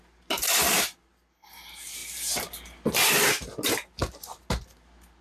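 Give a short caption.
Packing tape run off a tape gun in about six short, loud rips.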